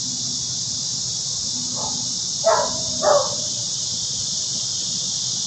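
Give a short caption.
A dog barking in short runs of one to three barks.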